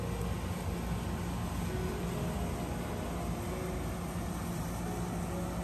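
New Holland combine harvester running steadily while cutting and threshing spring beans: a dense, constant machine noise with a low engine hum.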